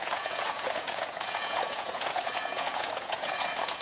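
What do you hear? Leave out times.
Many shod horses walking in a column over brick paving: a dense, steady clatter of hoofbeats.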